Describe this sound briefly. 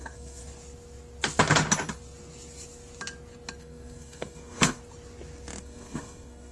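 Small metal carburetor parts clinking and rattling against the metal body of a Zenith 28 carburetor as it is assembled by hand.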